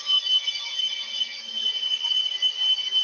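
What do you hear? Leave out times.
Bandsaw with a quarter-inch 6 TPI blade cutting a slow continuous curve through a softwood board: a steady high-pitched whine over the hiss of the cut.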